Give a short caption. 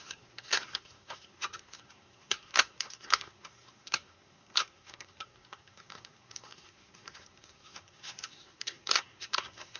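Irregular clicks and clacks of plastic and metal parts being handled and pried at while a Mac mini's optical drive and fan assembly is worked loose by hand.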